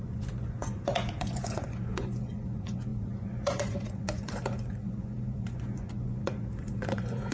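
Plastic mayonnaise squeeze bottle being squeezed over a stainless steel mixing bowl: scattered small clicks and crackles, with a sharper pair about a second in and the loudest knock just before the middle, over a steady low hum.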